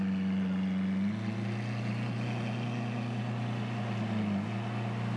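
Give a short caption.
Lamborghini Aventador SV V12 engines running at low revs in slow traffic.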